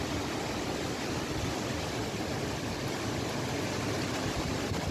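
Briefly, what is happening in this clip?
Strong dust-storm wind rushing through trees, a steady noise with low gusts buffeting the microphone.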